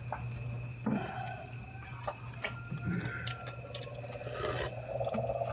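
Crickets chirping in a steady, fast-pulsing high trill, over a low steady hum. Scattered clicks and knocks from spoons and hands on plates and crab shells; the sharpest is about a second in.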